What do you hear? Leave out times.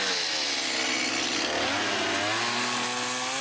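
Chainsaw cutting into wood for a carving.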